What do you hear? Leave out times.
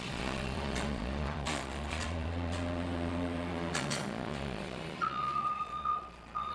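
Front-loading garbage truck's diesel engine revving up and down to drive the hydraulic arms as a container is tipped over the cab, with metal clanks.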